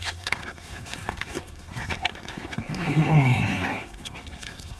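A person eating noisily: wet mouth clicks and smacking throughout, and about three seconds in a low moan that falls in pitch.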